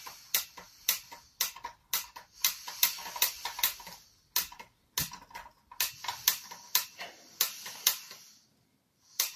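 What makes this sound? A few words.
clicks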